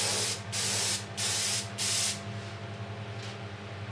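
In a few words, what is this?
spray gun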